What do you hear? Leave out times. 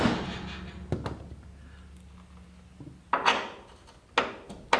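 Irregular sharp metal clanks and knocks, about eight in all, as a rear trailing arm is worked into its mount on the truck frame and bolted up with a wrench.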